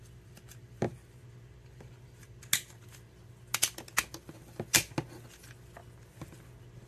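Plastic clicks and snaps of a small Transformers Bumblebee action figure's parts being folded and pushed into place, a handful of sharp clicks with the busiest stretch in the middle, over a faint low hum.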